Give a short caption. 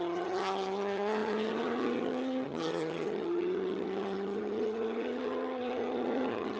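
Historic sports-prototype racing engine accelerating hard.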